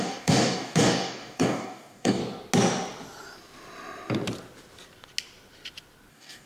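Hammer tapping on a reciprocating saw's housing at about two blows a second, each with a short ring, driving a part further down into place. The blows stop about two seconds in, followed by a few softer handling knocks and a click.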